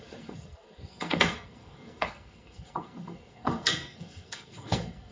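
Wooden jig pieces being handled and set down on a wooden workbench and plank: a scattered series of sharp knocks and clatters, the loudest about one and a half seconds in and again near four seconds in.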